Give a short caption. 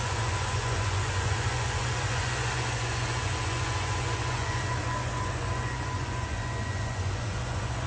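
1957 Chevrolet 3100 4x4 pickup's engine idling steadily, with a steady high whine running alongside the low hum.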